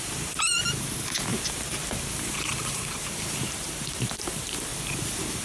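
A four-week-old kitten gives one short, high, wavering mew about half a second in. After it come a few faint soft taps and scuffles as the kittens wrestle on a fleece blanket.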